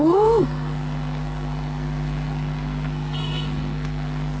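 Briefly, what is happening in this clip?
Steady electrical mains hum and buzz, a drone of fixed low tones that never changes.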